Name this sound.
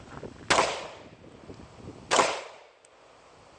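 pistol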